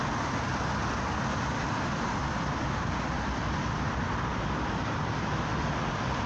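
Steady traffic noise from cars running along a busy, rain-wet road.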